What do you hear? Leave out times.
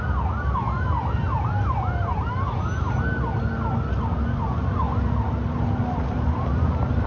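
Emergency vehicle sirens at a road accident.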